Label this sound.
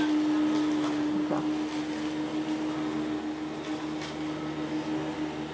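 electric motor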